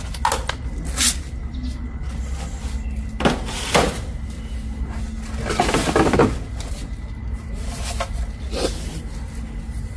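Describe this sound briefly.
Handling noise.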